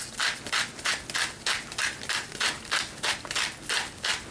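Hand-twisted salt grinder grinding salt into a bowl of dressing, a steady run of short rasping strokes at about three a second.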